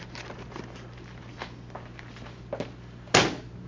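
Light rustling and small clicks of a plastic document folder being handled and moved, then one sharp knock about three seconds in as it is set down, over a low steady hum.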